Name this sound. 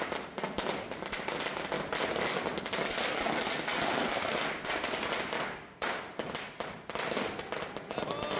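firecrackers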